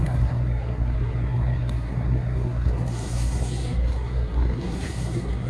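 A motor running steadily in the background: a constant low hum. A brief soft rustle comes about three seconds in.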